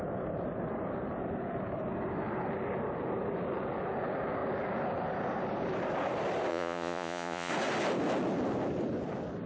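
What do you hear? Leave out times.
Eurofighter Typhoon's twin EJ200 turbofans at takeoff power on the takeoff roll: a steady jet roar that swells and grows brighter as the fighter comes past.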